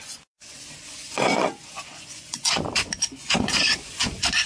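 A metal spoon and pestle knocking and scraping in a stone mortar as shredded papaya is stirred and pounded for som tam. There is a sharp knock about one and a half seconds in, then a busy run of clicks and thuds through the second half.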